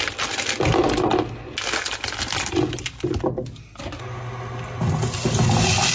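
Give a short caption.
Beef steak searing in hot oil in a frying pan.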